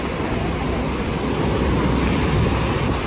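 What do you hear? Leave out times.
Ocean surf breaking and washing up onto the sand in a steady wash, with wind rumbling on the microphone.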